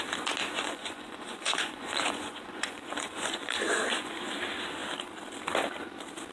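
Small clear plastic zip bag crinkling and rustling as it is handled and opened, with irregular sharp crackles.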